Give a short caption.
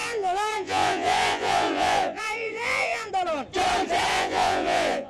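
A crowd of school students shouting protest slogans together, loud and in repeated phrases.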